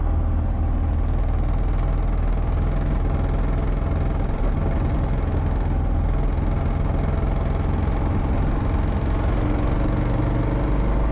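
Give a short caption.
2022 Kawasaki KLR650's single-cylinder engine running steadily while riding a gravel road.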